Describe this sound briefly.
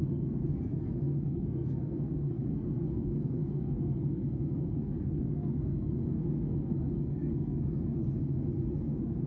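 Steady cabin noise of a Ryanair Boeing 737 in flight: the low drone of the engines and airflow with a strong, even hum, unchanging throughout.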